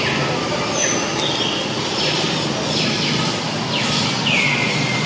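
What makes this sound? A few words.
bird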